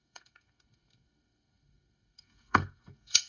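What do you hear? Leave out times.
Orion Knives Solaris folding knife being handled while its blade is checked for play: a couple of faint clicks.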